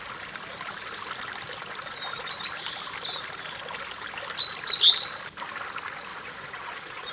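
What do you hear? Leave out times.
Steady rush of a flowing forest stream.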